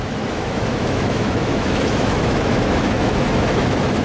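Steady rushing of a fast-flowing river's current, an even noise with no breaks.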